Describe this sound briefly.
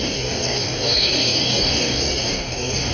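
Forest ambience.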